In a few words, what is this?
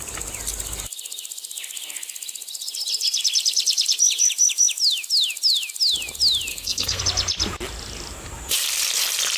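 frying food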